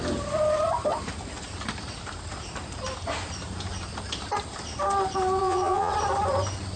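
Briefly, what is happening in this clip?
A flock of chickens clucking and calling while they feed.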